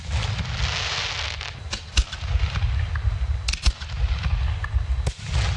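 Aerial fireworks shells bursting in a public display: several sharp bangs a second or two apart, two of them in quick pairs, over a steady low rumble. A high hiss starts about half a second in and lasts for about a second and a half.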